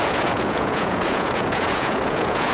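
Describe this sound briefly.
Steady rushing road noise from travelling along a road at speed, with wind buffeting the microphone and gently swelling and easing.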